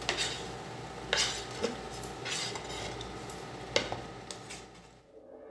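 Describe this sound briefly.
Metal spoon scraping and clinking against a nonstick frying pan while stirring fried rice, in irregular strokes over a faint steady sizzle.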